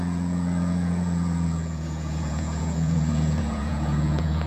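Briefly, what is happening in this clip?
Heavy Mitsubishi Fuso truck diesel engine working hard with a loaded palm-fruit truck stuck in deep mud on a climb.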